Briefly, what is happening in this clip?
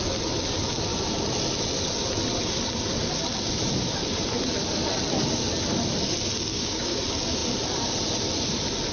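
Steady hiss over a low rumble: the running noise of a working restaurant kitchen.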